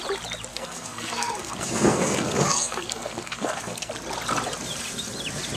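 Swimming-pool water sloshing and lapping as a small child paddles through it.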